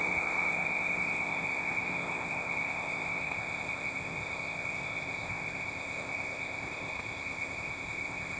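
Crickets trilling in one steady, unbroken high drone, with a faint low hum underneath.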